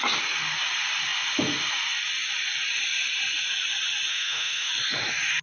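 Pressure cooker letting off steam through its bare vent nozzle with the weight lifted off: a loud, steady hiss that starts suddenly and cuts off sharply near the end. It is the release of pressure at the end of cooking, before the lid is opened.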